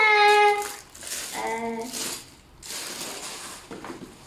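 A child's voice, then rustling and crinkling of gift packaging and a cardboard box being handled, with two sharp knocks near the end.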